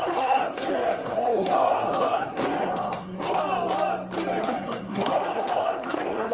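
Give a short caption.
Concert crowd shouting and chanting together between songs, many voices at once with sharp claps scattered through it, over a steady low amplifier hum.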